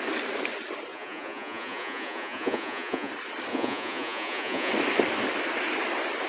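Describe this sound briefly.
Sea surf washing over a rocky shore, with steady wind noise and a few light knocks.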